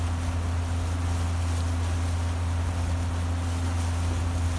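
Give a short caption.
Outboard boat motor running steadily at low cruising speed, a loud low drone, with the wash of water and a little wind on the microphone.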